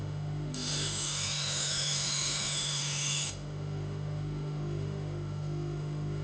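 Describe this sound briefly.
Bench grinder motor running with a steady hum while a steel cleaver blade is held to the grinding wheel.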